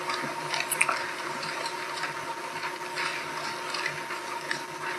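A group of people standing up from folding chairs: scattered light knocks, creaks and rustling over a faint steady hum.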